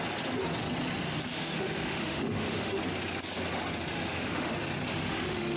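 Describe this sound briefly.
A vehicle engine running steadily, its pitch wavering slightly.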